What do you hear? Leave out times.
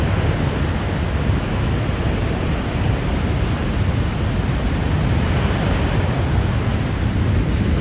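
Ocean surf washing up on a beach.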